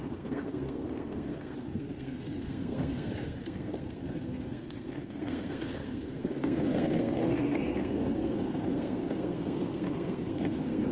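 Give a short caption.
Meyer longboard's wheels rolling over cracked asphalt.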